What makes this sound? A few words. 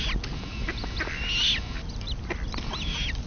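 coot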